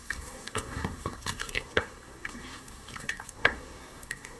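A spoon stirring thick, chunky tomato-based soup in a stainless steel stockpot: wet squelching with scattered light clicks of the spoon against the pot.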